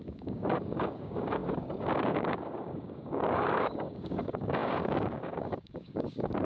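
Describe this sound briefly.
Wind buffeting a phone's microphone, a loud rough rumble that rises and falls in gusts.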